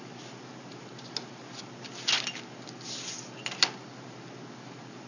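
Craft knife cutting and trimming duct tape along a steel ruler on a cutting mat: a few sharp clicks and short scratchy scrapes, the loudest about two and three and a half seconds in.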